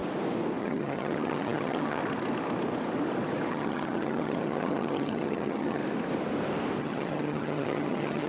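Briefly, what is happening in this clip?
Wind buffeting the microphone and rushing water on the deck of the paddle steamer Waverley under way, over a steady low hum of machinery.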